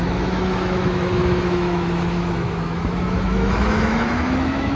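International former school bus (chicken bus) engine running as the bus moves close by. The engine note holds steady, then rises over the last second or so as the bus accelerates away.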